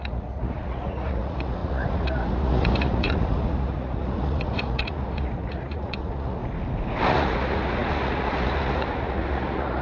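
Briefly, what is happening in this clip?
Wind rushing over an action camera's microphone in flight under a tandem paraglider, a steady rough rush with three brief louder gusts.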